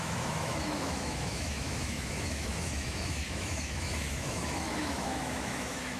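TGV high-speed train passing at speed close by: a loud, steady rush of wheels on rail and air, easing off near the end.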